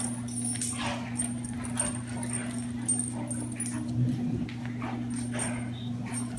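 Two dogs play-fighting, with soft dog vocal sounds and brief scuffles and paw noises scattered through. A steady low hum runs underneath.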